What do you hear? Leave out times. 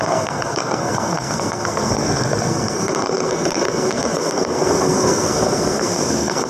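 Fireworks display going off: a dense, continuous crackle and popping of bursting shells, with louder reports among them.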